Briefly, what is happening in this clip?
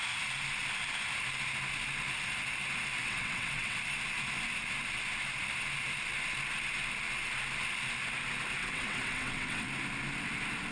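Porsche 911 Carrera S at speed, heard through a camera on its front hood: a steady rush of wind and road noise, with the rear flat-six engine faintly audible.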